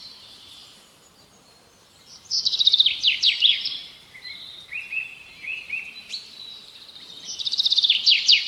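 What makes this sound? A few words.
bird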